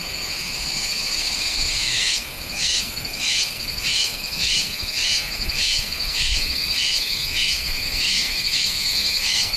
水簾洞步道, Emei Township, Hsinchu County - Insect beeps
Insect beeps, Cicadas sound, r, Sound of water, Binaural recordings, Sony PCM D100+ Soundman OKM II
1 November, ~12:00